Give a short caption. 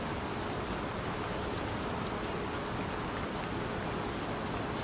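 Steady rain falling.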